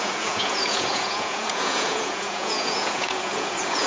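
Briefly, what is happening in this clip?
Honeybees buzzing at a wooden hive entrance, a steady low hum with a few sharp clicks scattered through it and short high chirps in the background.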